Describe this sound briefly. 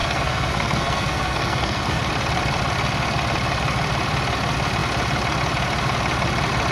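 Ford 4600 tractor's engine running steadily at low revs.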